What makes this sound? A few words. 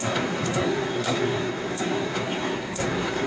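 computer mouse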